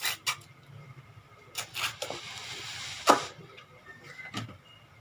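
Noodles being slurped: several short, hissing slurps, the sharpest about three seconds in.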